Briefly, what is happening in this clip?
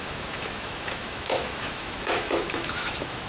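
Irregular sharp clicks and taps of small plastic parts being handled and worked loose as the holders around the LCD panel of a Garmin GPSMAP 498 GPS unit are taken off.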